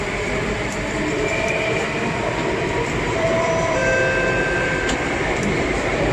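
Alstom Metropolis C830 metro train pulling away from a station, heard from inside the carriage: steady running rumble that slowly gets louder, with faint electric whining tones from the traction equipment that change pitch a few times.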